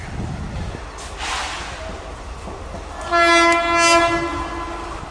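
WAP-4 electric locomotive's air horn sounding one long, steady blast of about two seconds, starting about halfway through, over a low background rumble.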